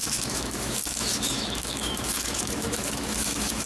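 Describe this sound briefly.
Dried rose petals and leaves crackling and crinkling as a hand squeezes and crumbles them.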